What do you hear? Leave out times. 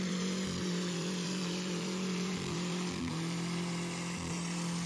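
Mini mod pulling tractor engine held at high revs while dragging a weight-transfer sled.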